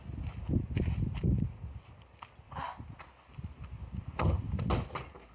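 Low thumps of crutches and feet on artificial turf as a football is lined up, then a sharp kick of the ball about three-quarters of the way through, followed by a few quicker knocks.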